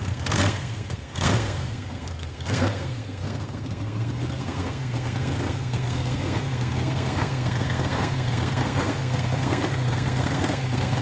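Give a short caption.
A motor vehicle engine running steadily at a constant pitch.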